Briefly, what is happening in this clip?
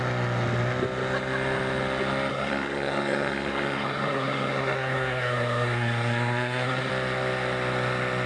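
Boat motor running steadily, its pitch wavering slightly.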